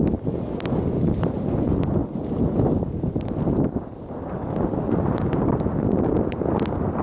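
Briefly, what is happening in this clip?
Skis sliding and scraping over snow on a downhill run, with wind rushing across the microphone and a scatter of sharp clicks.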